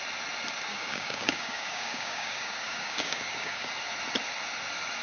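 Heat gun blowing steadily while softening vinyl wrap so it can be pressed into a recessed area. A few light clicks sound over the top.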